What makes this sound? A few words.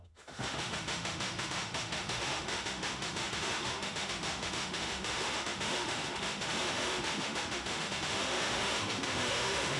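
snowmobile engine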